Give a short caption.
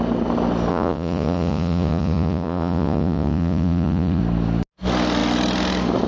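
Quad bike (ATV) engine running at a steady speed while riding over desert sand.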